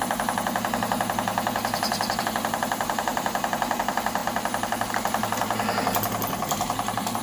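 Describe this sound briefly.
Vibration-plate exercise machine running, a steady, rapid pulsing buzz.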